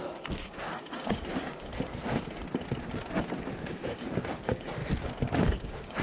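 Mountain bike rolling down a steep dirt forest trail: tyre noise on the loose ground, with the chain and frame rattling in a string of sharp knocks over bumps and roots, getting louder near the end.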